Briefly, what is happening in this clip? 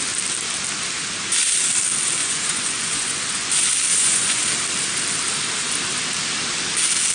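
Steak sizzling on a grill over coals.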